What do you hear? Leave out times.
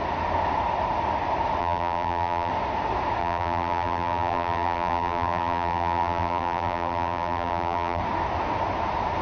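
SMRT C151A electric metro train running at speed, heard from inside the passenger car: steady rolling noise with a constant mid-pitched drone over a low rumble.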